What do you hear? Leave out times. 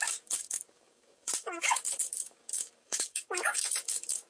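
Ratcheting torque wrench tightening a cylinder head bolt on a 1.6 N16 engine to its first-stage 22 lb-ft: a run of sharp metallic ratchet clicks as the handle is worked back and forth.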